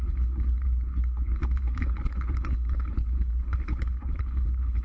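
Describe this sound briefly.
Mountain bike riding fast over a dirt forest trail: a steady low rumble of wind buffeting the microphone, with frequent small rattles and knocks as the bike bounces over bumps.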